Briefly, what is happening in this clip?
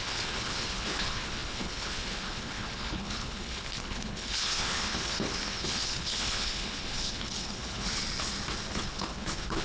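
Chive pancakes (buchujeon) sizzling in oil on a round griddle.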